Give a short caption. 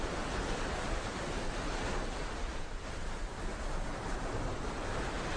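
Rough open sea: waves breaking and whitewater churning, a steady rushing noise.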